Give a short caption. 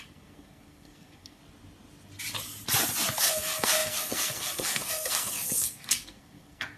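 Green latex 360 modelling balloon being worked by hand.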